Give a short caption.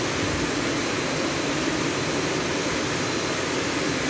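Drying blowers of a Christ rollover car wash running steadily, a loud, even rush of air blowing down over a car as the gantry moves along it in the drying stage.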